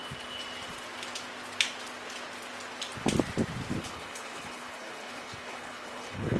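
Light rain falling steadily, with sharp ticks of single drops landing close by. A cluster of low thumps comes about three and a half seconds in and another near the end.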